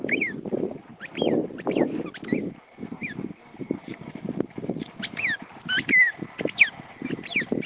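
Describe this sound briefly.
A dog chewing a squeaky ball: repeated short, high squeaks in quick clusters, most falling in pitch.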